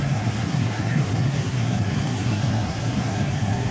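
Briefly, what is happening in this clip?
Steady low running of parked fire trucks' engines, with indistinct voices in the background.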